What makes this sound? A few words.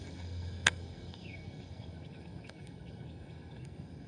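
fishing reel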